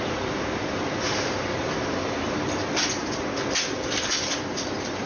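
Steady machine rumble with a low hum, and a run of sharp metallic clanks and rattles between about two and a half and four and a half seconds in.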